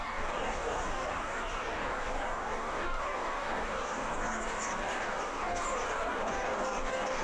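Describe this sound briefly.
Outdoor ambience.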